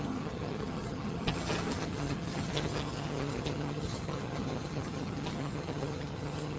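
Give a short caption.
John Deere tractor's diesel engine running steadily under load while pushing a three-metre Springer snow plough through fresh snow.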